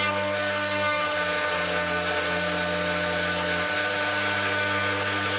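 6090 CNC router carving wood with a V-bit: the spindle runs steadily under the machine's drive hum. The low hum shifts in pitch about half a second in and drops away about three and a half seconds in as the head changes its moves.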